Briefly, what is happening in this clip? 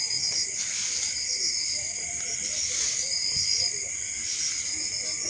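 Crickets and other night insects.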